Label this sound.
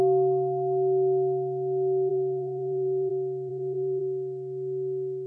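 bell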